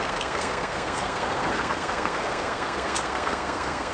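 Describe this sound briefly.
Steady rain falling on the polycotton canvas of a Tent-Mark Circus TC DX tent, heard from inside as an even patter with a few brief clicks.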